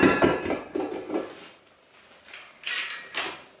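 Stainless steel bowl of a KitchenAid stand mixer clanking against the mixer as it is set back in place, in two groups of metal knocks with a pause between, and a sharp click near the end.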